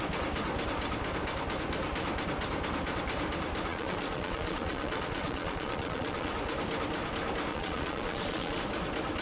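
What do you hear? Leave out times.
Belt-driven circular sawmill running: the driving engine keeps up a steady, rapid rhythmic beat through the flat belt.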